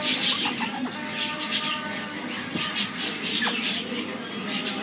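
Indian ringneck parrot making soft, irregular squeaks and chirps while its head is being scratched, with one quick falling whistle about three seconds in.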